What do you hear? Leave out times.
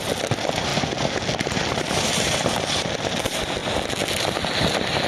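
Many consumer fireworks going off at once, rockets bursting and firecrackers cracking in a dense, unbroken barrage of bangs and crackle.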